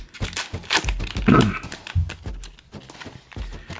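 Foil booster pack wrapper crinkling and rustling in the hands, in short irregular bursts with small clicks, as a trading card pack is worked open.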